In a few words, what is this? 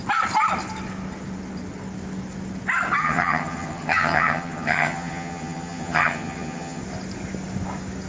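dog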